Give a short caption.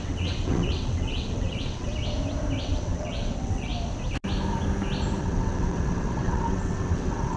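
Outdoor tropical ambience.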